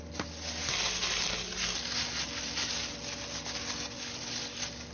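Thin plastic crinkling and rustling from clear disposable plastic gloves and a plastic wrapper being handled. It starts after a single sharp click near the beginning and runs dense and continuous from about a second in.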